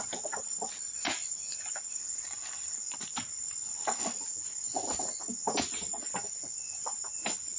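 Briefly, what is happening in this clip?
Steady high-pitched insect drone throughout, with scattered knocks and thuds as oil palm fresh fruit bunches are speared with a pole spike and thrown up onto a truck bed.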